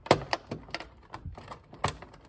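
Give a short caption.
Plastic wiring-harness plugs being pulled from and pushed onto a gas combi boiler's circuit board, swapping misplaced plugs back into their proper sockets.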